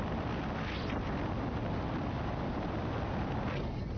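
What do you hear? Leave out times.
Riding motorcycle heard through wind buffeting the microphone, with engine and road noise underneath at a steady level.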